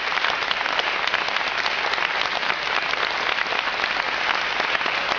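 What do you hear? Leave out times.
A large audience in a hall applauding a speaker's remark.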